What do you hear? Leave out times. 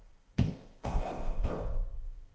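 No. 4½ smoothing plane taking strokes along a wooden board, cutting shavings.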